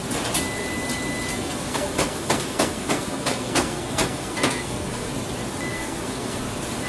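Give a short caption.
Experimental sound-design soundscape: a steady noisy rumble over a low hum, with scattered clicks and knocks and broken high beeps of uneven length.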